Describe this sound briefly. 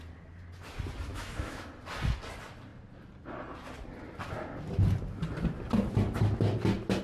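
Quick footsteps climbing concrete stairs.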